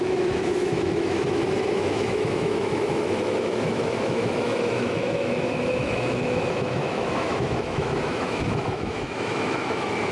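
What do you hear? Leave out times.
Tobu 20000 series chopper-controlled electric train running, its traction motors whining over the rumble of wheels on rail.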